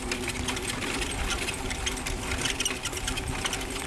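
Sacco dog cart rolling along a dirt track behind two trotting dogs: a fast, continuous clatter and ticking from the wheels and frame over a low rumble, with a steady hum underneath.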